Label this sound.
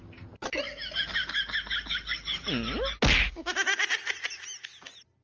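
laughter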